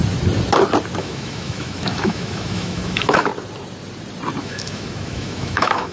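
Plastic toy vehicles being picked up and put into a plastic basket one at a time: three sharp clatters about two and a half seconds apart, with light handling noise between.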